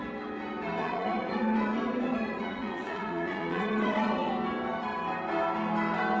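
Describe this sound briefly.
The tower bells of St Mary de Castro church being rung in changes: a continuous rolling sequence of bells struck one after another, their tones overlapping, with no pause.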